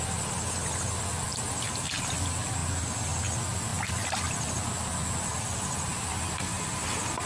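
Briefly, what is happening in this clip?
Light sloshing and squelching as feet and hands move through shallow muddy water.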